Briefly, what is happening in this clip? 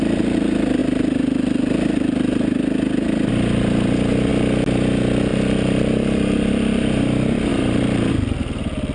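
KTM trail bike's engine running while it is ridden over rough grassy ground, heard close from the bike itself.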